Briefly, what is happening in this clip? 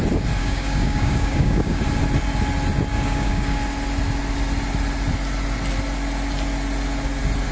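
Engine of a truck-mounted crane running to drive the crane while it lifts a railway wheel part.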